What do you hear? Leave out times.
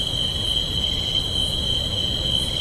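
A steady, high-pitched chorus of night insects trilling without a break.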